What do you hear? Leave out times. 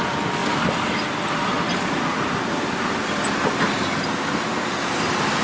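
Hitachi ZX870 hydraulic excavator's diesel engine running under load as it digs, slews and swings its bucket. Short sharp clanks of bucket and rock come a few times.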